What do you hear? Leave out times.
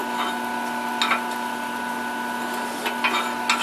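Benchtop drill press motor running with a steady hum while its cutter bores counterbores into a metal mounting plate, with scattered clicks and scrapes of cutting and chips.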